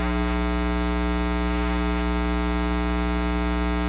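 Steady electrical mains hum: an unchanging buzz made of many evenly spaced tones, with no other sound over it.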